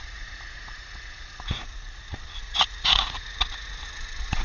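Opel Vectra A engine idling steadily, with a steady low rumble and a faint high whine, broken by scattered short clicks and scrapes.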